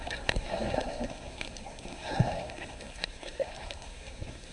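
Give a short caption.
Underwater water noise picked up by a submerged camera.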